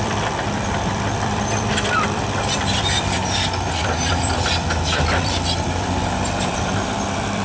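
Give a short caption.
Caterpillar D6R XL bulldozer's diesel engine running under load while it pushes soil and brush, its pitch shifting as the load changes.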